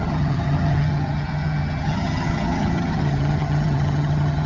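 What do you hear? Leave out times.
Farm tractor's diesel engine running hard as it drives a rotary tiller through deep, flooded mud.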